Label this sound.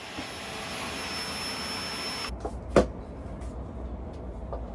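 vacuum cleaner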